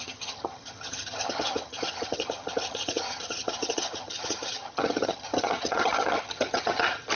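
Felt-tip marker scratching across notepad paper in quick strokes as letters are written, busier and louder from about four and a half seconds in.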